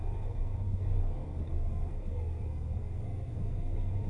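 Side-by-side UTV engine running steadily, a low drone with a deep rumble underneath.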